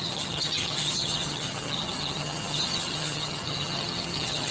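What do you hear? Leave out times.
Chickens foraging in a yard over a steady background of outdoor noise. Faint scattered chirps and clicks are heard.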